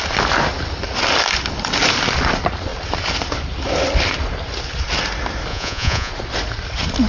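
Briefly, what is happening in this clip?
Footsteps pushing through dense undergrowth: irregular crunching and crackling of dry leaves, palm fronds and ferns underfoot.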